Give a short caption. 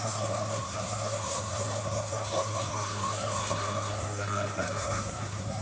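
Electric motors and geartrains of two Holmes Hobbies-powered Axial SCX10 RC crawlers whining steadily, the pitch wavering up and down as the throttle changes while they climb a dirt slope.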